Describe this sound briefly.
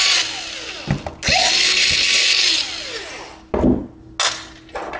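Cordless drill-driver backing out a laptop's bottom-cover screws.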